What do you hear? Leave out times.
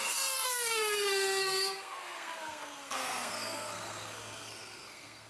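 A corded Bosch electric hand planer starts up with a rising whine.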